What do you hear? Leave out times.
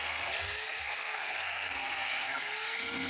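Electric angle grinder with a sanding disc running continuously while sanding bare wood. Its whine repeatedly dips in pitch and recovers as the disc is pressed into the wood and eased off.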